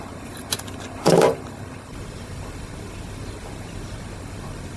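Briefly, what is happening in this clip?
Plastic bubble wrap crinkling and tearing as it is slit with a utility knife and pulled off a stack of circuit boards.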